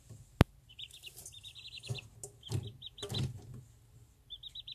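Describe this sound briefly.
Bantam hen and her chicks in a hay nest.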